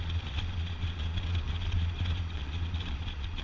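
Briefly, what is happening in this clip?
Touring motorcycle riding steadily at road speed: the engine's low note runs under constant wind and road noise.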